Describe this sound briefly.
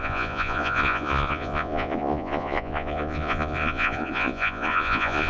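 Muffled underwater water noise around a GoPro swimming over a shallow reef: sloshing and rumbling, with a faint steady hum.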